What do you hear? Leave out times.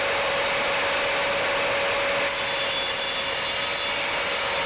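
Evolution R255SMS 10-inch sliding miter saw, with a 15-amp motor and a 24-tooth carbide-tipped multi-material blade, cutting through a 1/8-inch steel bar.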